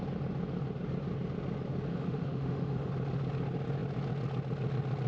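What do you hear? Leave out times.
English Electric Class 50 diesel locomotive working hard as it approaches hauling a train of coaches. Its 16-cylinder engine grows steadily louder.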